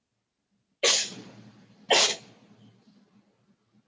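A person sneezing twice, about a second apart, each a sharp burst that quickly fades.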